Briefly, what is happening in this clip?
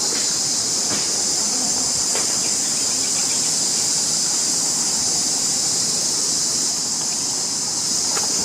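A steady, high-pitched chorus of insects buzzing without a break.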